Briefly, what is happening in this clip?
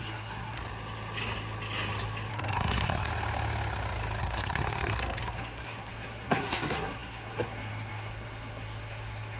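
Diesel engines of a JCB 3DX backhoe loader and a Mahindra 475 DI tractor running steadily with a low hum, with scattered knocks and rattles as mud is loaded into the tractor's trolley.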